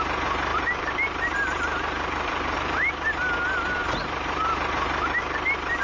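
A small motor runs steadily with a fast low rattle, under short rising chirps and warbling whistles that repeat every second or so.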